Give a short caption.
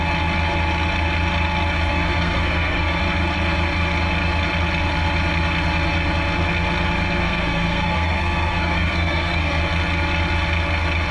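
Toro GrandStand stand-on mower's engine running steadily while mowing.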